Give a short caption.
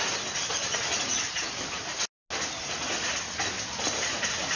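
Outdoor background noise over several short clips, broken by abrupt cuts.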